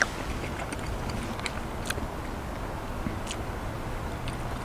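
A man chewing a mouthful of stew, with about four short sharp clicks spread through the chewing.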